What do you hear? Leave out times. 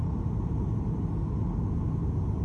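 Steady cabin noise of a Boeing 737-800 on final approach, heard inside the cabin from a window seat over the wing: an even, deep rumble of engine and airflow noise with a faint steady hum above it.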